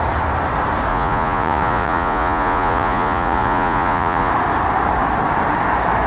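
Steady road-traffic noise, an even rush with no clear bird calls.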